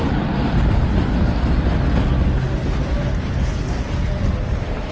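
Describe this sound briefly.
Street traffic noise: car tyres hissing on a wet road, with wind buffeting the microphone in uneven low rumbles.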